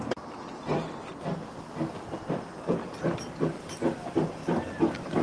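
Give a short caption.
Saddle-tank steam locomotive working slowly.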